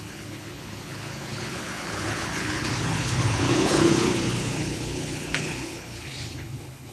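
A motor vehicle driving past, its engine sound swelling to a peak about three and a half seconds in and then fading away.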